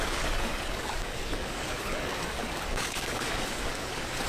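Small sea waves washing over shoreline rocks, a steady rush of water, with wind rumbling on the microphone. One sharp knock about three seconds in.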